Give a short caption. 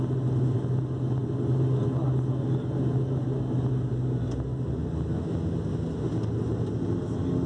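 The ATR 72-600's Pratt & Whitney PW127M turboprop engines and propellers, heard from inside the cabin.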